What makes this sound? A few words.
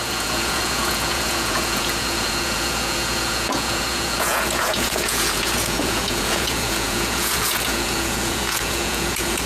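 tool pouch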